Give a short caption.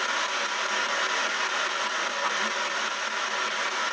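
P-SB7 spirit box in reverse sweep, played through stereo speakers: a steady hiss of radio static as it scans stations.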